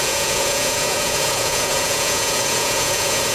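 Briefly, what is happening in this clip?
Homemade gas turbine engine running loud and steady with a high whine.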